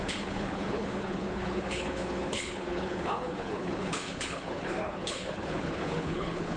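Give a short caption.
Cabin sound of a New Flyer XN40 Xcelsior CNG city bus.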